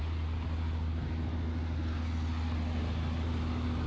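Motorcycle engine running steadily while riding, a constant low drone with no change in speed.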